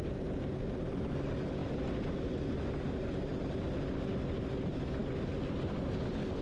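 Tiller-steered outboard motor on a Gheenoe skiff running steadily at speed. It makes a constant drone under a rush of water and wind.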